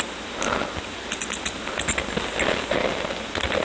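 Small plastic LEGO bricks clicking and tapping as they are handled and pressed together, in a few quick clusters of light clicks.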